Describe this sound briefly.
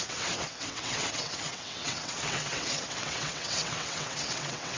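Fully automatic KF94 fish-shaped mask-making machine running in production, its servo-driven mechanisms clicking and clattering in a fast, even rhythm. A steady hum runs under it for part of the time.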